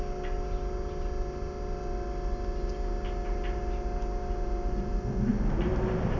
Severodvinsk, Russia - conditioner in the backyard shop Majak
conditioner in the backyard shop Majak
recorded on zoom h4n + roland cs-10em (binaural recording)
Кондиционер во дворе магазина "Маяк"